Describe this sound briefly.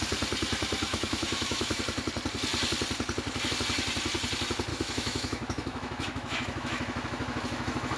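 Homemade engine-driven circular saw bench with a steady, pulsing engine note throughout.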